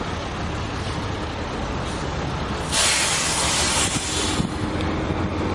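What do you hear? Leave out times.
Steady road-vehicle noise.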